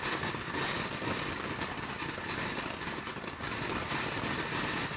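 Small ground fountain firework spraying sparks with a steady hiss, surging louder briefly about a second in and again around four seconds.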